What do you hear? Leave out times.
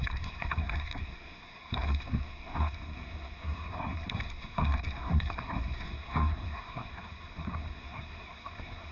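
Whitewater rapids rushing past a canoe.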